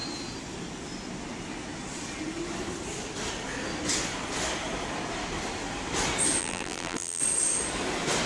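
New York City subway train running at the platform, with a whine that rises in pitch, rattling wheels over the rails, and brief high wheel squeals about two-thirds of the way through.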